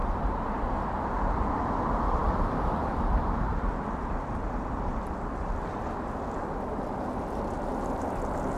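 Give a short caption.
Steady rush of wind over the microphone and road noise from riding a bicycle along a city street with traffic, the low rumble rising and falling.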